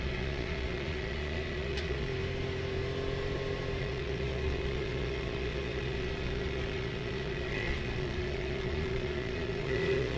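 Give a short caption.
Can-Am Maverick X3 side-by-side's three-cylinder engine running at a steady cruising speed along a gravel trail, with tyre and road noise underneath.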